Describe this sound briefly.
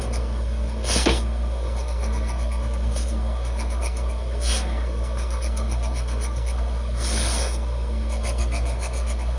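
Colored pencil scratching on paper in quiet repeated strokes as leaves are colored in, over a steady low hum.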